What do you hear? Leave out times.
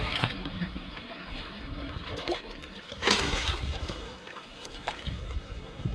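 A hooked flathead thrashing and splashing at the water's surface beside the boat as it is drawn to the net.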